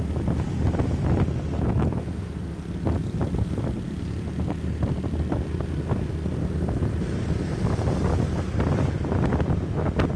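Wind buffeting the microphone of a moving motorcycle, over the steady running of small motorcycle engines.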